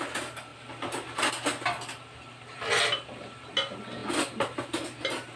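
A wooden spoon scraping ground pinhão (Araucaria pine nuts) out of a bowl into a stainless steel pot, with irregular knocks and scrapes of spoon on bowl and pot, one louder about two and a half seconds in.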